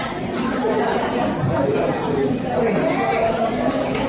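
Guests chattering, several voices talking over one another in a large hall.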